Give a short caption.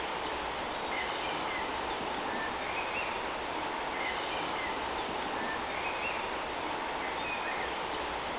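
Small birds singing outdoors.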